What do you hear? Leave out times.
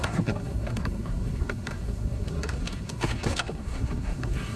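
Wind buffeting the microphone in a steady low rumble, with scattered light clicks and knocks as anchor gear is handled in a small plastic boat.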